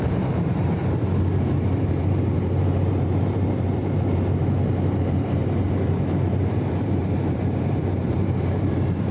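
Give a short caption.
A steady vehicle engine drone: a constant low hum under a dense, even rumble of noise, with no change in pitch or level.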